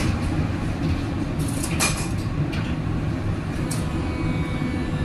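Steady low rumble inside a St. Louis MetroLink light-rail car standing at a station, with short hissing bursts at the start, about one and a half seconds in and about three and a half seconds in.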